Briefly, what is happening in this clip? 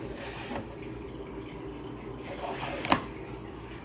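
Steady faint trickle of water from a running aquarium filter.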